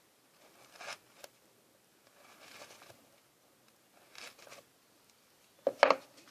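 Small Swiss-made carving gouge paring softwood in a few brief, separate cutting and scraping strokes. A louder knock about five and a half seconds in.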